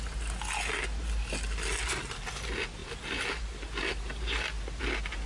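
Crispy fried chicken being bitten into and chewed close to the mouth: a run of short, crisp crunches from the breading, over a low steady hum.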